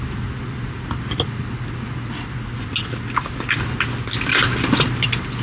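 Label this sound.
plastic sleeve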